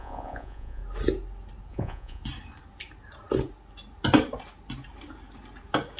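Metal spoon clinking and scraping against a plate, with about five sharp clicks, the loudest a little past the middle, and soft chewing in between.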